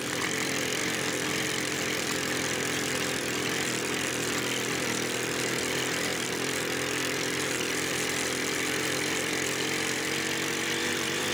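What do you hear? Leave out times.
Motorcycle engine running steadily under way on a rough dirt road, its pitch creeping up.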